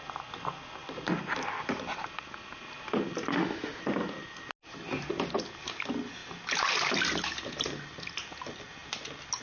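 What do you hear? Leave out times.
Bathwater splashing and dripping as a baby plays in a small tub.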